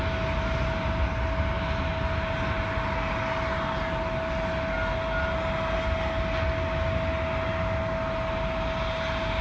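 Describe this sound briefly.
Airport apron noise: the steady rumble of jet airliner engines, slowly easing off.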